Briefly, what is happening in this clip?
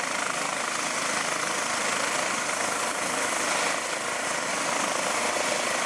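Eurocopter EC135 medical helicopter running on the ground, its turbines and main rotor turning at speed ahead of lift-off: a loud, steady chopping and turbine noise.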